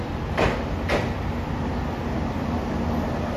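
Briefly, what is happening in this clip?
Express train creeping slowly alongside a platform, a steady low rumble and hum.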